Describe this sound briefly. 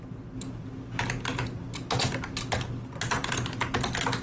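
Typing on a computer keyboard: irregular runs of quick keystroke clicks with short pauses, over a low steady hum.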